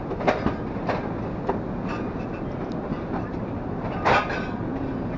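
Steady rumble and hiss of an Airbus A380's economy cabin, with a few short knocks and clatters, the loudest about four seconds in.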